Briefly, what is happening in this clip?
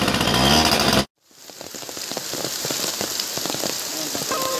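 A dirt bike's engine revving hard, its pitch rising and falling over and over as the loaded bike is pushed up a muddy slope.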